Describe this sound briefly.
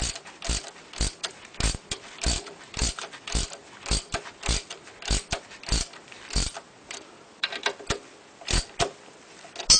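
Socket ratchet wrench on an engine's flywheel nut, its pawl clicking as the handle is worked back and forth.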